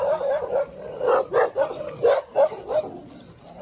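Dogs barking in quick runs of short, sharp barks, two or three a second, with brief pauses between the runs.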